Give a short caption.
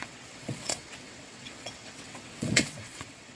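Steel tyre chain clinking and rattling as it is handled and pulled around a truck's rear tyre while being fitted for grip in mud.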